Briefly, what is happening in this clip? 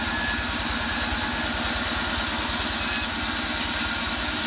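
Vertical band saw running steadily while mahogany boards are fed through it and cut, a continuous machine sound with a steady whine and hiss and no pauses.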